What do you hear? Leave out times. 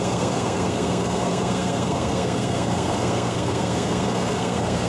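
Steady drone of a single-engine light plane's engine and propeller, heard inside the cabin in flight.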